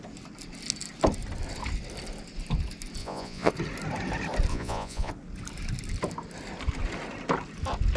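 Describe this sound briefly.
Water lapping and slapping against a boat hull, with wind buffeting the microphone in low rumbles and scattered clicks and knocks from a baitcasting rod and reel being worked.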